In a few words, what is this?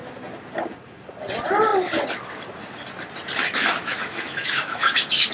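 paper rustling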